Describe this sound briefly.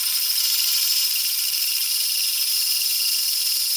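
Drill press driving a bi-metal hole saw through a steel plate.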